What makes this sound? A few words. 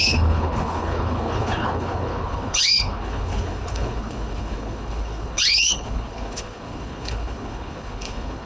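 canary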